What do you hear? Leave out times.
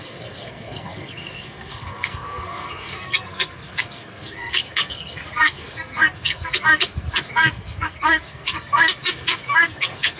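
Helmeted guinea fowl calling.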